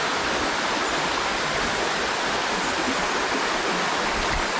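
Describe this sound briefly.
Shallow creek water running over rocks: a steady, even rush.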